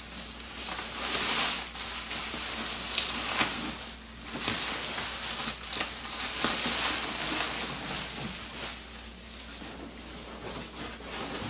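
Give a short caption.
Clear plastic packing wrap crinkling and rustling as it is handled and pulled out of a cardboard box, swelling and fading unevenly.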